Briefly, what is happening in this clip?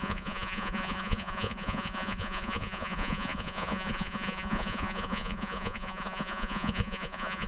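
Motor scooter riding through heavy rain: a steady rush of wind and rain with the small engine running beneath, and a rough low rumble of wind on the microphone.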